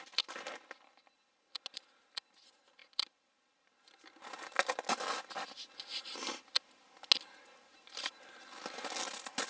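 Footsteps crunching in crusted snow: irregular crunches and crackles that stop for about three seconds about a second in, then come back and grow denser toward the end.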